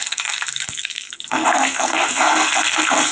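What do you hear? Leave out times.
Whole spices (bay leaves, cloves and shahi jeera) sizzling in hot oil in a kadai as they are stirred.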